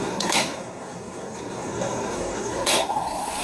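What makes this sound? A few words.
electrical plug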